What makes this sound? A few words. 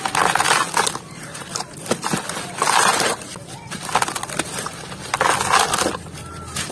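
crumbling chunk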